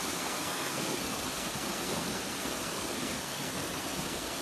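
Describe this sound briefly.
Waterfall.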